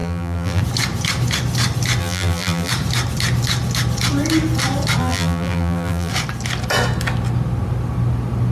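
Pepper mill grinding black pepper over a bowl: a run of short rasping crunches, about four or five a second, for several seconds. Near the end comes one sharp knock.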